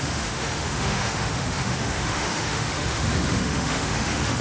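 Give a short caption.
Storm-force wind blowing across a sailing yacht, buffeting the microphone, with the wind-torn sea rushing around the boat: a loud, steady, unbroken roar of wind and water.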